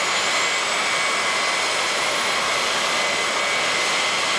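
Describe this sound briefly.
Four-engine Boeing VC-137C's Pratt & Whitney TF33 (JT3D) turbofans at taxi power.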